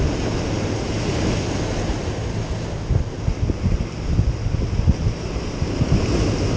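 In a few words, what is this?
waves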